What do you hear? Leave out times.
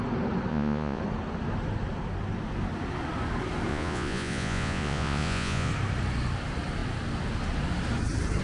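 Steady city road traffic.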